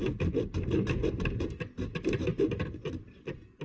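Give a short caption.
A bare hacksaw blade, used without its handle, sawing back and forth through a thin wooden dowel rod in quick rasping strokes.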